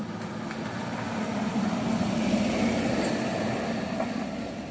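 A motor vehicle passing: a steady low engine hum that grows louder to a peak about two and a half seconds in, then fades away.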